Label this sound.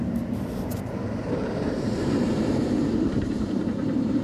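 roller coaster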